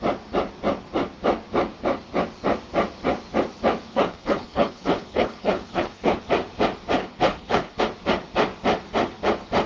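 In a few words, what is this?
steam locomotive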